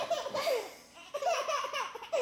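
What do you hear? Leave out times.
Baby belly-laughing in repeated bouts, with short breaks between them.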